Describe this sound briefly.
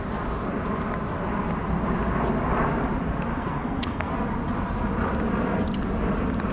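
Outdoor city background noise.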